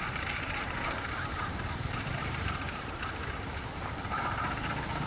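Diesel-electric locomotive engine running as the locomotive moves off along the track, a steady low rumble.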